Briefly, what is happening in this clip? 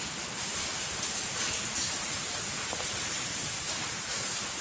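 Steady rain falling, an even hiss with faint scattered drips.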